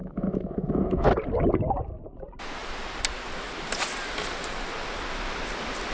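Muffled underwater gurgling and sloshing as a bass is released, heard through a submerged camera. About two and a half seconds in it cuts to a steady hiss of wind and water above the surface, with a few sharp clicks.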